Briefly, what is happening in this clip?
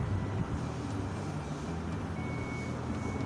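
A long-handled spatula working a thick, bubbling khoya-and-sugar mixture around a metal wok, over a steady low rumble.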